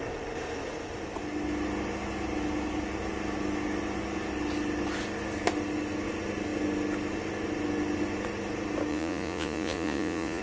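Electric hand drill running slowly on a dimmer, turning the lathe's top-slide feed screw. Its steady, slightly pulsing hum starts about one and a half seconds in, with a couple of sharp clicks.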